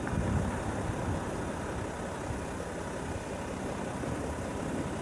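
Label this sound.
ambient noise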